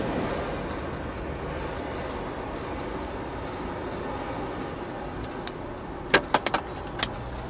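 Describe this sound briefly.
Steady driving noise heard from inside a moving car.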